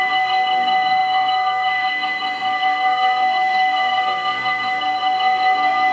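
Dutch level-crossing warning bell ringing in a fast, even run of metallic strikes, each a cluster of steady ringing tones. It signals that the barriers are down and a train is approaching.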